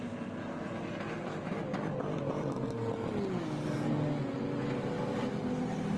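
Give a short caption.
Several V6 enduro race cars running around a short oval, their engine notes overlapping and rising and falling in pitch as they accelerate and back off.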